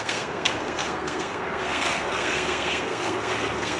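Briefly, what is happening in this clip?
Steady outdoor city background noise: a constant low hum of distant traffic and machinery with a faint drone held underneath.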